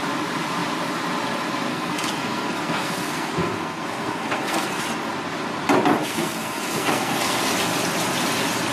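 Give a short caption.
Kitchen tap running into a stainless steel sink while blanched fish bones are rinsed clean by hand, with a few short knocks from the pot and sink.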